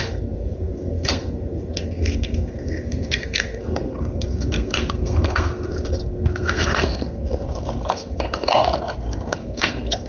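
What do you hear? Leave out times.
Clear blue slime being squeezed and pulled out of a small clear tub by hand: irregular sticky clicks and pops.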